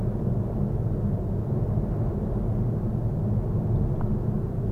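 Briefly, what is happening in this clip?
Steady in-cabin rumble of a Citroën Berlingo BlueHDi 130 diesel van cruising at motorway speed, with engine, tyre and road noise blended together.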